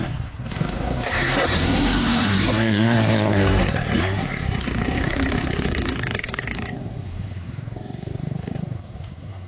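Motorcycle engine revving hard at full throttle under load on a dirt hill climb. It rises in pitch and is loudest about two to four seconds in, then eases off and fades away after about seven seconds.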